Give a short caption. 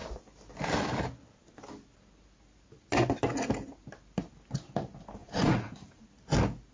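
Cardboard toy box being handled and cut open with a snap-off utility knife.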